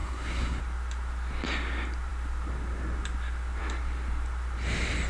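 A few scattered computer mouse clicks over a steady low electrical hum.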